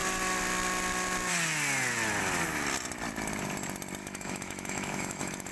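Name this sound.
brush cutter engine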